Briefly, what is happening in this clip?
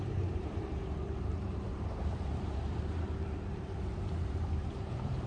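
Boat engine idling steadily, a constant hum over a low rumble, with wind buffeting the microphone.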